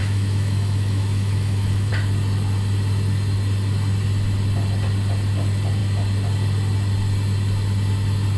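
A steady low hum at one pitch, with a few faint clicks and taps over it. It cuts off suddenly just before the end.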